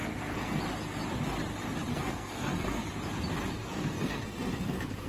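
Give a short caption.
Preet 6049 tractor driving a Massey Ferguson 1840 small square baler at work: the tractor's engine runs under the dense clatter of the baler.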